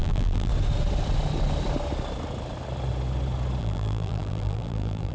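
A light aircraft's piston engine idling with a low, steady rumble that gradually gets quieter.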